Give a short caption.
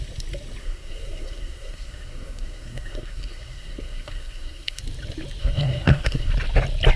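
Underwater sound heard through a camera's waterproof housing: a muffled low rumble of moving water with scattered faint clicks.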